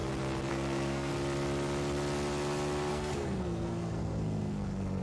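Suzuki Satria FU 150's single-cylinder four-stroke engine, running loud through an Elmer racing exhaust with new glasswool packing, pulls under throttle with its pitch climbing slowly. About three and a half seconds in the pitch falls sharply, then holds lower. Wind rushes over the helmet-mounted microphone.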